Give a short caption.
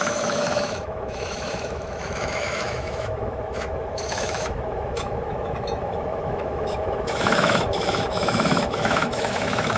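A hand-held turning tool cutting a large wooden blank spinning on a wood lathe, making a continuous rough scraping that is broken by many short gaps.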